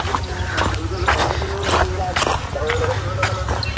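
Footsteps on a dry dirt path, a crunch about every half second.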